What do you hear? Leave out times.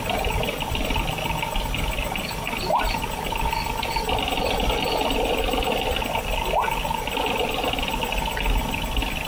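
Computer fan humming steadily, with a few faint clicks scattered through.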